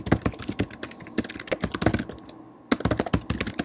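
Fast typing on a computer keyboard: one run of keystrokes, a short pause about two and a half seconds in, then a second quick run.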